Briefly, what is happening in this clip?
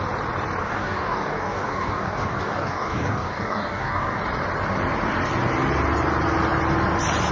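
Heavy truck engines running hard under load as a semi-trailer is dragged through broken ice and slush.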